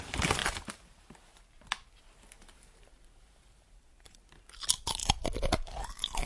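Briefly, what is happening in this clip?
A person crunching and chewing potato chips close to the microphone.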